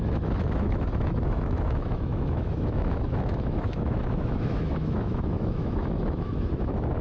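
Steady wind rush buffeting the microphone while riding a KTM RC sport motorcycle at road speed, with the bike's engine and tyre noise running underneath.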